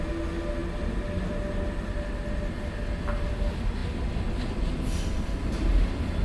würzburg, main station, announcements - würzburg, hauptbahnhof, gleisansagen
gleisansagen am würzburger hauptbahnhof
project: social ambiences/ listen to the people - in & outdoor nearfield recordings
hier - bahnhof ambiencen
24 April